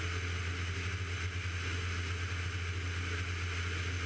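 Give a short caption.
Van's RV-9A light aircraft in steady cruise: the constant drone of its piston engine and propeller, with a rush of air, heard from a camera mounted outside the airframe.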